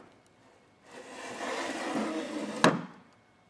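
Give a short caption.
A wooden knock.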